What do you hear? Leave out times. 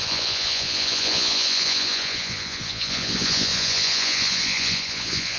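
Sea water rushing and splashing along a moving sailboat's hull, with wind on the microphone.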